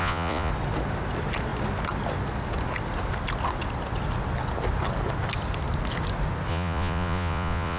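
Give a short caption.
Close-miked eating.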